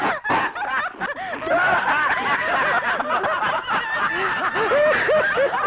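Several men laughing hard together, their voices overlapping in a continuous burst of laughter.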